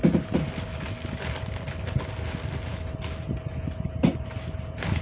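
Handling noise close to the microphone: scattered knocks and bumps, the clearest about four seconds in, over a low rumble and a steady hum.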